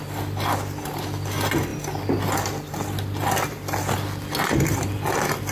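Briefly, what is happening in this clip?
Long-handled garden hoe scraping and chopping through soil and weeds in a run of irregular scrapes and scratches.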